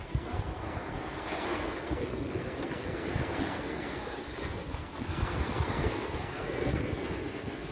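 Sea swell washing against a rocky shoreline, with wind buffeting the microphone. The surf surges up about two seconds in and again about seven seconds in.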